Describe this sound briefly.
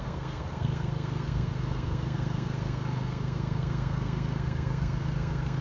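Motorbike engine running steadily under way, a constant low hum with wind and road noise over it.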